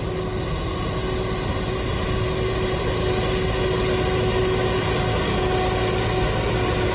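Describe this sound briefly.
Claas Jaguar 990 forage harvester running under load while chopping maize: a loud, steady machine drone with a constant hum.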